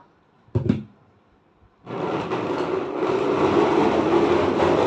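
Plastic stool pushed across a tiled floor, a steady grating scrape that starts about two seconds in. A short thump comes about half a second in.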